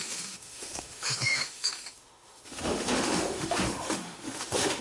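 Glass bottles clinking together, with short high ringing tones, then after a brief lull a longer stretch of clattering and rustling as things are rummaged through in a bin.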